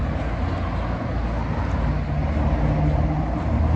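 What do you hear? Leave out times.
Background noise of a supermarket aisle with a steady hum.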